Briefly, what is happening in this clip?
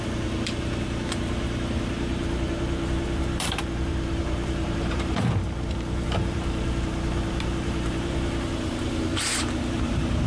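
Knocks and metal clanks of a trailer being hooked up to a pickup and its tongue toolbox worked, over a steady low hum.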